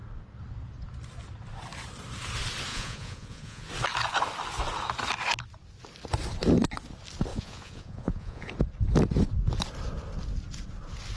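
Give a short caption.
Dry straw and stubble rustling.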